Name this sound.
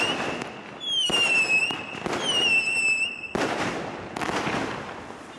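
firework cake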